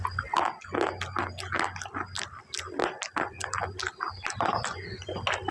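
Close-up crunching and chewing of small baked clay pieces: a quick, uneven run of sharp crunches, with a steady low hum underneath.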